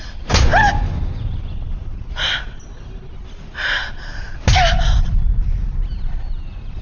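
Two sharp open-handed slaps to the face, about four seconds apart. Each is followed by a woman's short gasp.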